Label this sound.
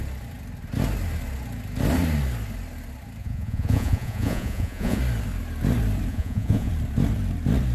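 motorcycle engine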